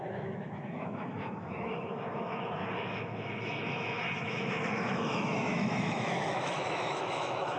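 Electric ducted fan of a TOPRC Odyssey RC jet model (JETFAN-120 PRO) running in flight with a steady rushing whine. It grows louder about five seconds in as the jet passes low, its pitch sliding down as it goes by.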